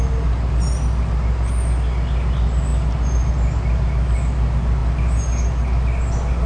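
Outdoor ambience: small birds give short, high chirps again and again over a steady low rumble.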